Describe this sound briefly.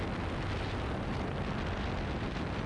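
Racing kart engine running hard at race pace, its note rising and falling as the kart accelerates and slows through corners, with wind on the microphone.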